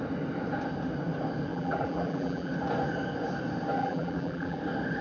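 JR Utsunomiya Line commuter train running, heard inside the passenger car: a steady rumble of wheels and running gear with a faint, high, steady whine over it.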